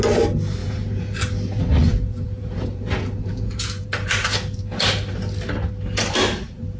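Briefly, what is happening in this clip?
Irregular clicks and knocks of equipment being handled, a few louder ones scattered through, over a faint steady hum.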